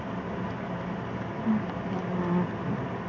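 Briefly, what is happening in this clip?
Steady background hum and room noise.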